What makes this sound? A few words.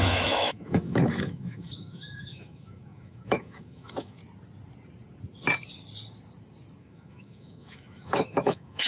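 belt sander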